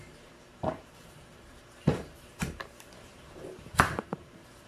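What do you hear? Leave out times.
Kitchen knife chopping squash on a wooden cutting board: about eight sharp, irregular knocks of the blade striking the board.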